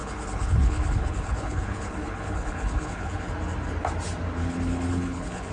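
Prismacolor colored pencil shading back and forth on sketchbook paper, a faint scratching of pencil lead on paper, with one small click about three and a half seconds in.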